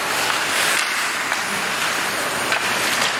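Ice hockey rink ambience: a steady scraping wash of skate blades on the ice and arena noise, with a few sharp clicks.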